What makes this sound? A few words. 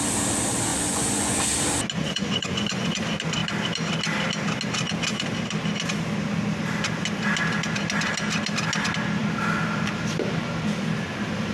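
drive shaft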